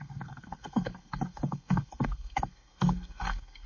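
Typing on a computer keyboard: a run of irregular keystrokes, with a louder keystroke about three seconds in.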